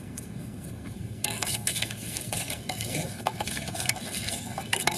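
Metal spoon stirring pani puri rasam in a stainless steel bowl, the liquid sloshing and the spoon clicking repeatedly against the bowl, starting about one and a half seconds in.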